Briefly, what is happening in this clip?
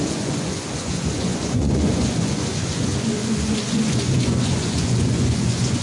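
Heavy rain falling steadily.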